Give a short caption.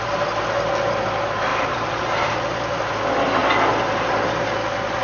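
A vehicle engine idling steadily.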